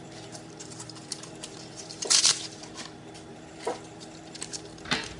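Kale leaves being handled and stripped off their stems by hand: crisp rustling and small crackles, with about four louder rips, over a steady low hum.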